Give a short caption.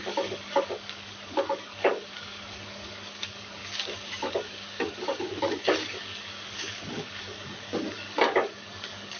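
Banana-leaf parcels sizzling in mustard oil on a tawa over low heat, with a spatula scraping and tapping the pan again and again as they are pressed and turned.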